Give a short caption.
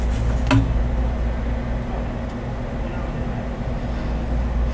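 A steady low hum with a few faint clicks and taps as trading cards are handled.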